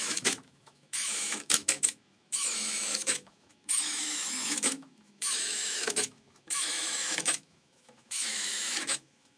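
Cordless drill boring holes through wooden wall studs for electrical cable. It runs in seven short bursts of about a second each, with brief pauses as it moves from one stud to the next.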